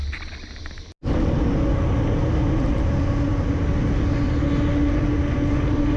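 Steady road drone of a moving vehicle with wind on the microphone and a steady low hum. After a brief dropout about half a second in, the drone comes back louder. Near the end a short pitched tone rises and then falls.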